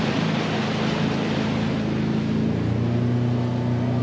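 Motorboat engine running steadily under way, with the hiss of wind and water rushing past; about three seconds in the engine note shifts to a slightly different pitch.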